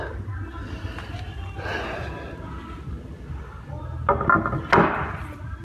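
A cut-out wooden table leg set onto the wooden table frame: three sharp wooden knocks in quick succession about four to five seconds in, the last the loudest.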